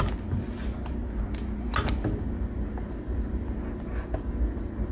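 A few scattered light clicks and knocks as a plate and spice shakers are set down on a granite countertop, over a steady low hum.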